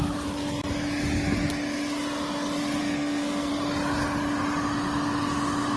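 Hagie self-propelled crop sprayer's engine idling steadily, heard from outside the machine: a constant drone with one steady hum running through it.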